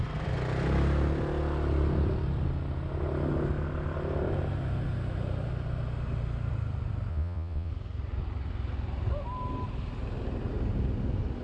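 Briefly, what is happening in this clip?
A vehicle driving up a paved mountain road: the engine runs steadily under load, with wind rushing over the microphone.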